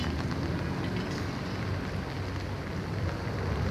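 Rain falling on an umbrella held overhead: a steady hiss with a few faint drop ticks.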